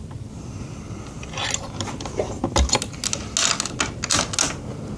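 A quick, irregular run of sharp clicks and rattles starting about two seconds in, loudest a little past the middle, over a low steady background.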